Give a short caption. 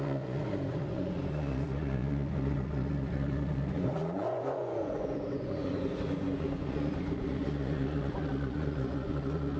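McLaren MP4-12C's twin-turbo 3.8-litre V8 with an Akrapovic exhaust, running cold: it idles steadily.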